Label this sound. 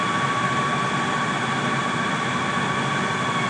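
tractor engine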